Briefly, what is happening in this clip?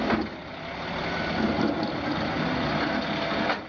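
Caterpillar C13 six-cylinder diesel engine of a Kenworth T800 dump truck running at a steady idle.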